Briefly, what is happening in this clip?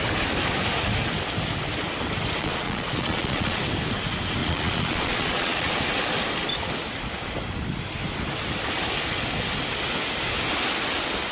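Small waves washing onto a sandy shore, with wind noise on the microphone.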